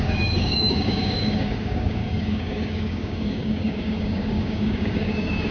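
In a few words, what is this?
freight train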